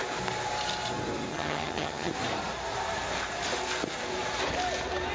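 Burning scooters being hosed down in a street: a steady rush of water spray and fire, broken by a few sharp cracks, with faint voices in the background.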